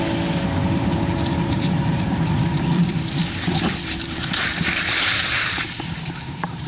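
Wind rushing over the microphone and the hiss and scrape of edges sliding over packed snow during a ride down a groomed slope. The sound eases off somewhat about five and a half seconds in.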